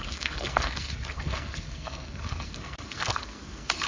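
Bare feet splashing and squelching through shallow muddy water in a series of walking steps, with a louder pair of splashes near the end.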